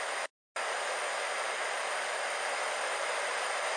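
Analog TV static: a steady hiss of white noise. It swells in, drops out for a split second about half a second in, then holds steady and cuts off abruptly near the end.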